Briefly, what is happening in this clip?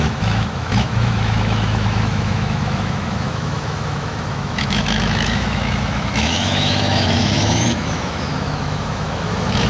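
Off-road 4x4 engines revving and easing off as the trucks crawl over rocks and stumps, with scattered knocks.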